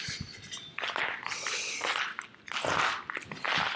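Footsteps crunching on icy snow, about one step a second.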